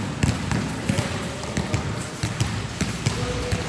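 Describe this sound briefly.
Basketball being dribbled and bouncing on a hard court: irregular thuds, with players' voices under them.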